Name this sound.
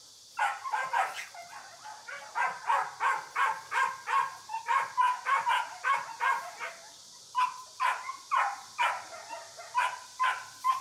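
puppy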